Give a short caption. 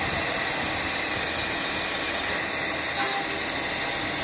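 CNC profile machining center's BT40 spindle milling a metal profile under flood coolant.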